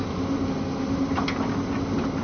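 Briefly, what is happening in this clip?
Hyundai 220LC crawler excavator's diesel engine running steadily under load with a constant hum, as its steel bucket digs and scrapes into rocky earth.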